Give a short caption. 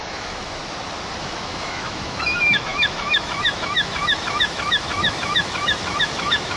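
Surf washing over a rocky shore, a steady rushing hiss.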